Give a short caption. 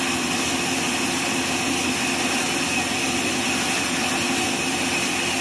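Horizontal band sawmill cutting lengthwise through a neem log: the band blade and its drive run steadily in the cut, giving a constant, even sound of a few held tones over a hiss.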